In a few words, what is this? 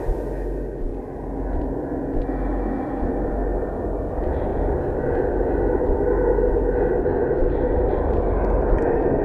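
film soundtrack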